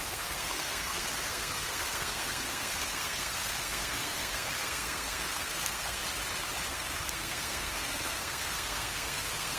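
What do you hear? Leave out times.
Stream water rushing steadily over mossy rocks in a small cascade.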